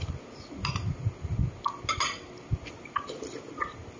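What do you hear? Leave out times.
Metal spoon clinking against a ceramic soup bowl and plates while someone eats, about a dozen irregular sharp clinks with soft low knocks between them.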